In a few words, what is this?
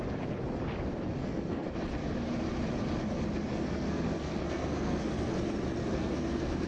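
diesel locomotive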